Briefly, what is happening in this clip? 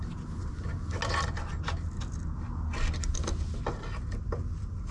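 Irregular metallic clicks and clinks of an adjustable wrench working an AN6 hose fitting clamped in a bench vise, a few sharper knocks among them, over a steady low hum.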